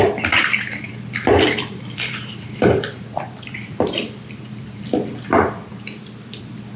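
Close-miked wet mouth sounds of eating creamy Alfredo pasta: about ten short smacks and slurps, irregularly spaced.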